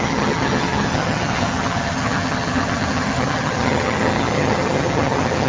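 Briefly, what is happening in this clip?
Cat D6 bulldozer's six-cylinder diesel engine running steadily after a glow-plug cold start. Its speed is raised in several steps, each with a short click of the throttle lever.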